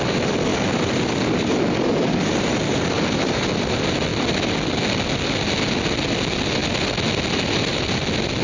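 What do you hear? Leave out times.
Loud, steady rush of freefall wind buffeting a skydiver's helmet-mounted camera microphone.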